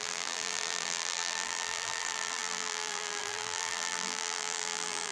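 Handheld electric drill boring into a brick wall, its motor whining at a steady speed with a dense grinding hiss from the bit in the brick.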